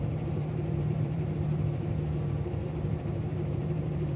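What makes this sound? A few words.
diesel locomotive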